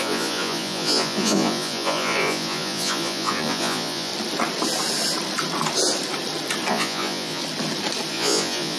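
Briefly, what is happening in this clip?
Hotpot broth bubbling steadily in an electric hot pot, with scattered short clicks and smacks from chopsticks and eating over it.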